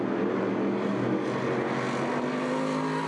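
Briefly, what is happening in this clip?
A dirt modified race car's V8 engine running hard on practice laps. Its pitch climbs and falls again and again as the car accelerates down the straights and lifts into the corners, and the sound swells and fades as the car comes past and goes away around the oval.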